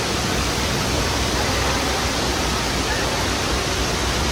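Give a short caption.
Steady, even rushing noise with faint, indistinct crowd chatter underneath.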